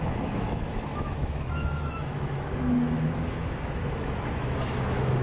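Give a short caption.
Peterbilt 379 semi truck's diesel engine pulling a heavy load away and accelerating through the gears.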